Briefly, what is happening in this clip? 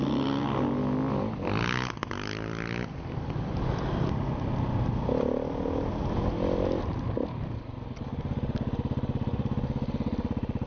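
Four-stroke dirt bike engine ridden hard over sand, its pitch climbing and dropping again and again with throttle and gear changes, heard from the rider's helmet.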